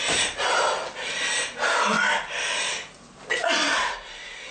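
A woman breathing hard during sumo jump squats: about four loud, gasping exhales in quick succession, with a short lull near the end.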